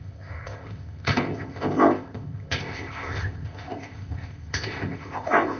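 Metal spatula scraping and clinking against a non-stick wok while chicken curry is stirred, in separate strokes, the louder ones about one and a half seconds in and near the end, over a steady low hum.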